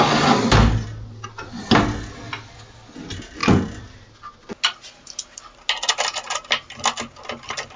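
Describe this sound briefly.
Doremi ShowVault server and rack hardware being handled.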